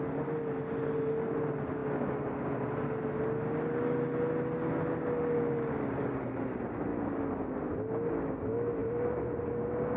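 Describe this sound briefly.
Snowmobile engine running at a steady cruising speed, heard from aboard the sled, its pitch wavering slightly with the throttle over a steady rushing noise.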